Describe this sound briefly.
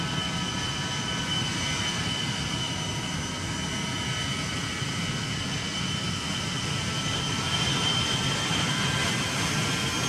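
A-10 Thunderbolt II's twin General Electric TF34 turbofan engines whining.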